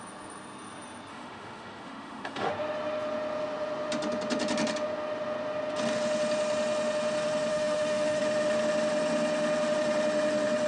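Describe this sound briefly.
A few clicks and knocks.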